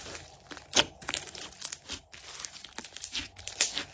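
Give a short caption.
Glossy slime being squeezed, poked and stretched by hand, giving irregular wet clicks and pops of trapped air.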